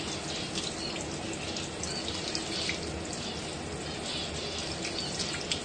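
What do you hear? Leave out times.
A kitchen faucet running a thin stream onto cupped hands and a wet lovebird, with steady splashing and dripping into the sink.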